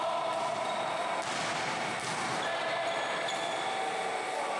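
Basketball bouncing on a hardwood gym court, with a few short, high sneaker squeaks over the steady, echoing noise of the hall.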